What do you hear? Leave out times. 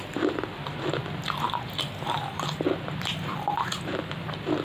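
Close-up biting and crunching of a hard, crunchy piece of food: sharp cracks at irregular intervals with chewing in between, over a steady low hum.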